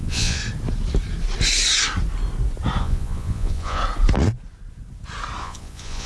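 A climber breathing hard, in loud gasping breaths about one a second, from heavy exertion at about 6000 m altitude with a heavy pack. The breaths pause briefly a little past the middle, over a low rumble.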